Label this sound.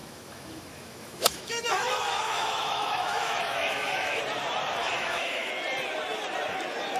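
golf shot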